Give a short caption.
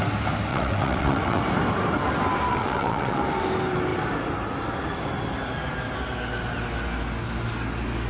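Articulated tram running on street track, its wheels rumbling on the rails with a low motor hum.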